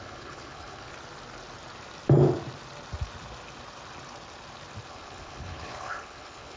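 Beef chunks frying in oil and spice paste in a pan, a steady sizzling hiss. About two seconds in there is one loud, sudden knock.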